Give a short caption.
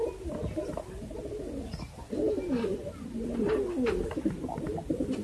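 Several domestic pigeons cooing, their low wavering coos overlapping one another, with occasional light clicks.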